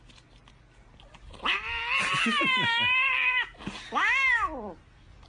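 A cat yowling: one long, drawn-out wavering call about one and a half seconds in, then a shorter meow that rises and falls. This is a cat's demanding cry over a lickable treat tube held away from it.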